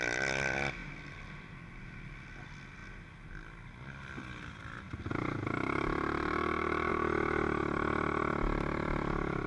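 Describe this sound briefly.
Dirt bike engine revving sharply with rising pitch, dropping back to a quieter low run.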